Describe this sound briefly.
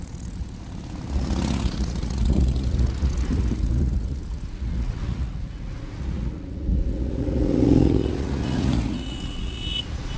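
Cruiser and touring motorcycles riding past in a long procession, one after another; the engine sound swells and fades as each bike goes by.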